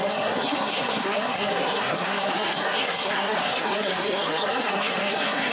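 Outdoor ambience of several small birds chirping and twittering, with short high-pitched notes repeating irregularly over a steady hiss.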